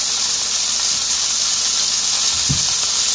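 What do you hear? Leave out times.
A seasoned pot roast searing in a hot cast iron skillet: a steady sizzle, with a faint pop now and then.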